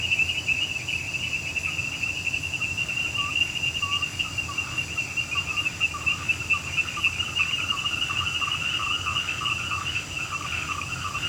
Frogs chirping, Insects sounds, Wetland
Zoom H2n MS+ XY
Puli Township, 桃米巷11-3號, 10 August 2015